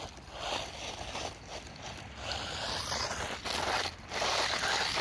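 RC car driving across loose dirt and gravel, its tyres crunching and scraping over the stones. It grows louder in the second half as the car comes close, with a brief drop just after the four-second mark.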